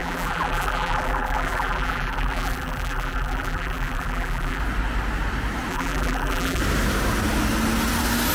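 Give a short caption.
Road traffic noise mixed with wind buffeting the microphone in a steady low rumble.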